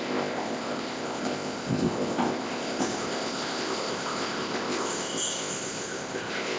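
R68 subway train pulling into an open-air station platform, its wheels clattering and squealing on the rails as the cars run past. A high hiss comes in suddenly about four and a half seconds in.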